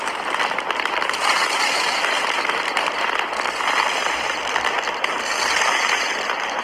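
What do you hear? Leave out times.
Aerial fireworks bursting in quick succession: a dense, continuous crackle with many sharp bangs and pops throughout.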